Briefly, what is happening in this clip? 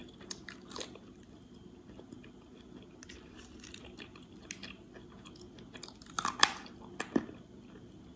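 Close-up chewing and crunching of dry clay and chalk lumps in the mouth, with sharp, irregular crunches over a low steady hum.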